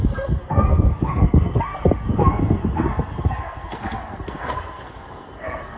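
Deer hounds baying as they run a deer: a run of short, rising-then-held calls about two a second that fade near the end, over low thumps and rumble.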